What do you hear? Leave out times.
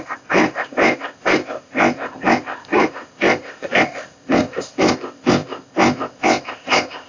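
Fabric scissors snipping through black abaya cloth, cutting an 11 cm strip off along the edge.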